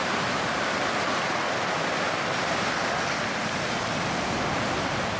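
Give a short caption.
Ocean surf breaking and washing up on a sandy beach: a steady rushing noise.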